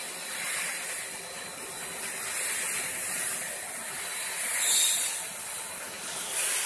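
Steady hissing noise of a snack-food production line's machinery running, swelling and easing every second or two.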